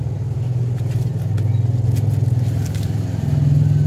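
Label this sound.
engine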